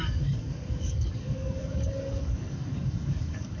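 Car interior rumble from the engine and tyres while driving slowly on a wet street, steady and low.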